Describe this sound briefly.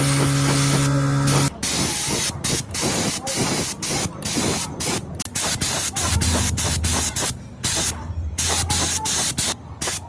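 A paint spray gun hissing as it sprays black paint, over a steady machine hum.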